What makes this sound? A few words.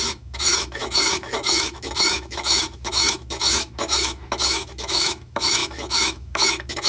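card scraper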